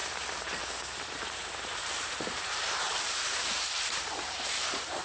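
Sauce boiling hard and sizzling in a hot metal wok, a dense crackling, while a metal spoon stirs and scrapes through it.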